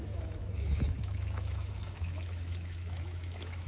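Sewage water trickling in a small open ditch, under a steady low rumble.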